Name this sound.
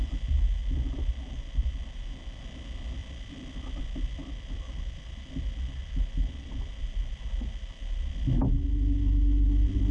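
boat motor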